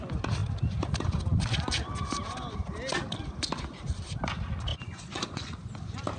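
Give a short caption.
Tennis balls struck by rackets and bouncing on an outdoor hard court: sharp pops at irregular intervals, several rallies at once, with faint voices behind.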